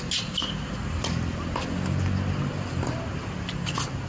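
Tennis rally on a hard court: sharp pops of the racket strings meeting the ball and the ball bouncing off the court, the loudest about half a second and just over a second in. A steady low rumble runs underneath.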